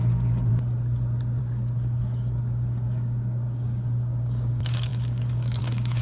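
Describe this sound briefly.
Crinkling and rustling of handled packaging with scattered clicks, over a steady low hum.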